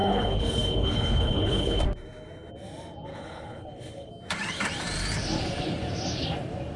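A car door thuds shut about one and a half seconds in, cutting off the louder outside sound. Just past halfway, the MG Gloster SUV's engine starts and keeps running.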